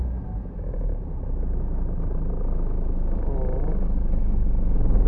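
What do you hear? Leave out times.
Car engine and tyre noise heard from inside the cabin while driving.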